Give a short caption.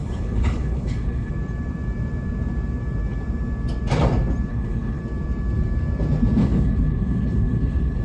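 Inside an Acela Express passenger car at speed: a steady low rumble of wheels on the rails, a constant high whine over it, and a few scattered knocks and clicks.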